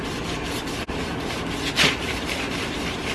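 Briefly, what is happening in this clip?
Fingers and a fingernail rubbing and scraping dried paint on a wooden picture mat, chipping it off to distress the finish.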